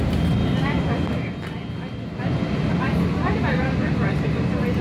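Running noise inside a SMART diesel multiple-unit passenger train: a steady heavy rumble in a tunnel, easing off a little about a second in.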